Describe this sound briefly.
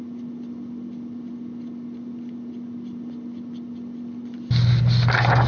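A tissue-wrapped fingertip rubbing soft chalk across paper in short scratchy strokes, over a low steady hum.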